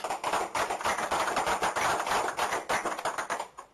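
A small group clapping hands, loud and close, for about three and a half seconds before stopping short.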